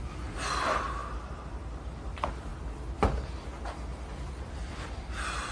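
A breathy exhale about a second in, then three short sharp cracks over the next few seconds, the middle one the loudest: joints popping during a chiropractic adjustment. Another breathy sound comes near the end.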